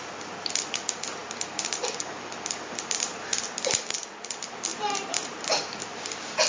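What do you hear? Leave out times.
Mustard seeds popping and spluttering in hot oil: a run of irregular sharp crackles, the sign that the oil is hot enough and the seeds are tempering.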